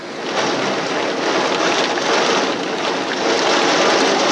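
Heavy rain and strong wind gusts of a severe thunderstorm: a dense rushing noise that swells and eases in waves, loudest near the end.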